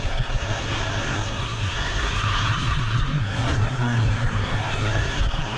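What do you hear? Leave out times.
Racing kart engine heard from onboard.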